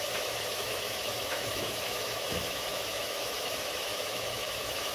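Chicken pieces and spices sizzling in ghee in a clay pot: a steady, even hiss with now and then a faint tick.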